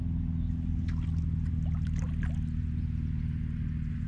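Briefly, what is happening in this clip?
A steady low mechanical hum, like a motor running, with a few faint small clicks over it.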